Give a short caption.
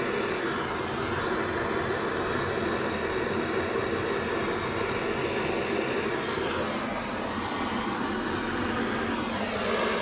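Shinfuji Power Torch cartridge gas torch burning steadily, its flame heating a copper water pipe joint for brazing.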